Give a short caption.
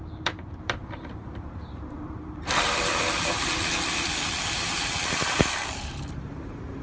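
Milwaukee cordless ratchet running in short bursts as it unscrews the radiator fan shroud bolts.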